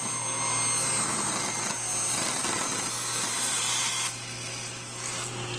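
Table saw running with its blade cutting through wood for nearly five seconds. The cutting noise drops off about four and a half seconds in and the saw keeps spinning freely.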